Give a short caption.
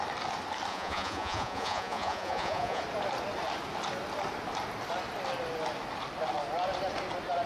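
Horses' hooves clip-clopping on the road as horse-drawn carriages and a mounted police horse pass, over crowd chatter.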